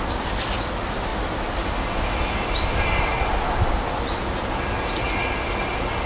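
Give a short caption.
Steady background hiss with a few short, high bird chirps scattered through it.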